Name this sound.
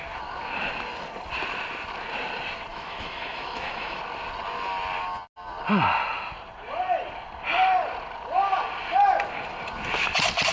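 airsoft gun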